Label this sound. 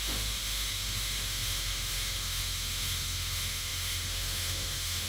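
background noise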